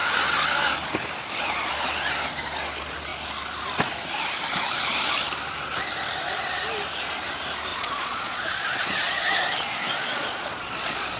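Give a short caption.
Several 1/8-scale electric RC buggies racing on a dirt track: a high rushing noise of motors and tires on dirt that swells and fades as the cars pass, with a few sharp clicks.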